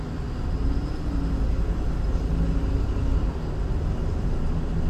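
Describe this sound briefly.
MAN Lion's City LE Ü bus with a D0836 EEV six-cylinder diesel and ZF Ecolife automatic gearbox, running under way, heard from inside the passenger cabin ahead of the rear axle; the engine note rises and falls.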